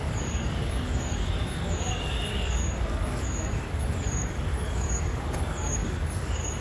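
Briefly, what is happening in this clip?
Road traffic noise: a steady rumble of passing vehicles on a city street.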